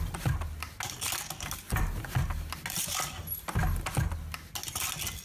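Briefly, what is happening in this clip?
Wooden takabata hand loom being worked.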